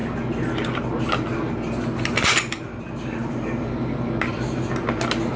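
Smith & Wesson SD9 VE pistol being reassembled: scattered metal-and-polymer clicks as the slide is handled, with one loud clack about two seconds in as the slide goes onto the frame.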